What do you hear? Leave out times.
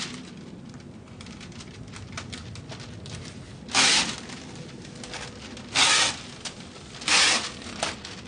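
Masking paper and tape being handled over a shutter.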